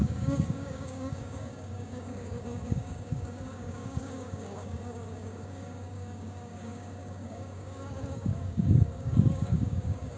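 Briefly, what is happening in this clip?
Honeybees buzzing around the hive, a steady hum throughout.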